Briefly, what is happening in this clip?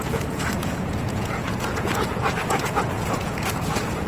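A shepherd dog panting on the move, with footsteps crunching and rustling through fallen leaves.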